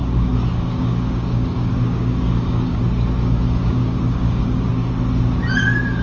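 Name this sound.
kitten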